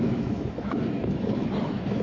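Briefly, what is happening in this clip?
Stunt scooter rolling fast over an indoor pump-track ramp surface: a steady wheel rumble, with a handful of sharp knocks and clanks from the scooter as it hits the transitions.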